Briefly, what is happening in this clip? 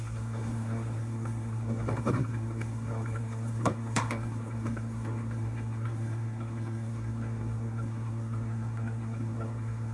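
A steady low hum.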